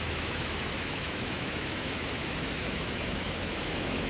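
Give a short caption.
Torrential rain pouring down steadily onto pavement and steps in a dense, loud hiss.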